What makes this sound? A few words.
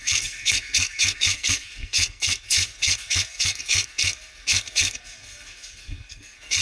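airsoft gun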